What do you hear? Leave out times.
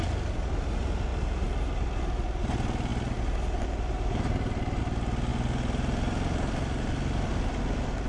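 Ducati sportbike's L-twin engine pulling away under throughput of throttle.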